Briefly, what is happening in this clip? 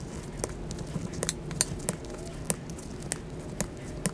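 Scissors and cutting pliers snipping through the leather lacing of a baseball glove's web.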